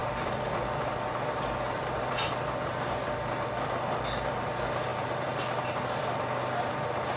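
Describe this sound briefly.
Metal lathe running steadily, a drill bit fed from the tailstock boring out the worn, wobbly fan belt tensioner pivot of a Peugeot 206 so that a teflon bush can be fitted.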